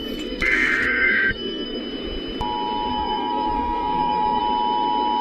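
Emergency Alert System SAME header data bursts: the tail of one burst right at the start and a full burst of harsh screeching warble about half a second in. About two and a half seconds in, the steady two-tone EAS attention signal begins and holds, all over a bed of static hiss.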